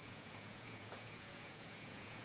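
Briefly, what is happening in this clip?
Crickets chirping in a steady, rapidly pulsing high trill, with a few faint clicks.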